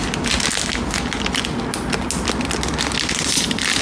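Plastic bag crinkling in irregular crackles as it is pressed flat to push the air out.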